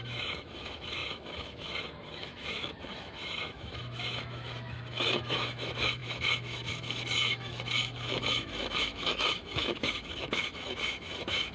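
Knife blade shaving a bamboo strip in repeated scraping strokes, whittling it thinner so both wings of a kite's curved spar come out even. The strokes get louder about five seconds in.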